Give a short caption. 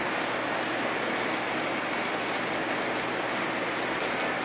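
Several model trains running at once on neighbouring tracks: a steady rattle of wheels and motors on the rails.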